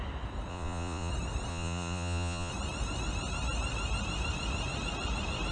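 Siemens Desiro Class 350 electric multiple unit drawing into the platform, its traction equipment giving a warbling electric whine over the rumble of wheels on the rails. The whine grows stronger about a second in as the train comes alongside.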